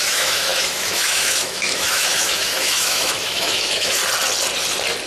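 A wok of chicken and vegetables in sweet and sour sauce sizzling and bubbling on the heat as it is stirred with a wooden spatula, with a couple of light clicks near the end.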